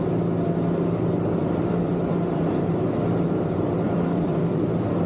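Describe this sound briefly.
Twin Yamaha 250 outboard motors running at a steady speed, a constant hum with no change in pitch.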